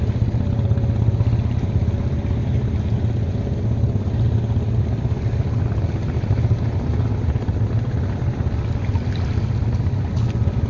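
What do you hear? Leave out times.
Steady low rumble of wind and sea water around a wading fisherman as he hauls in a cast net.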